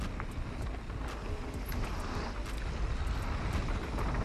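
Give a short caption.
Wind buffeting the microphone of a camera on a mountain bike riding down a dirt-and-gravel trail, with steady tyre rumble on the loose surface and frequent short clicks and rattles from the bike.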